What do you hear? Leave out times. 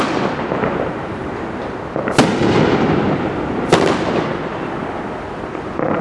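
A 10-shot Dominator 1.4 Pro PFX574B consumer fireworks cake firing its 2-inch brocade shells one after another.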